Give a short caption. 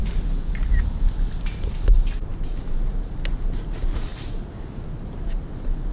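Steady, high-pitched drone of forest insects.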